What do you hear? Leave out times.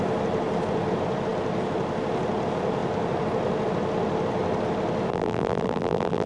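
Steady drone of a Peterbilt semi-truck's diesel engine running, heard inside the cab, with a constant hum underneath.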